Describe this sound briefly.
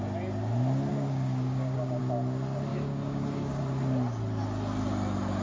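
Lamborghini Murciélago's V12 engine running at low speed as the car creeps forward.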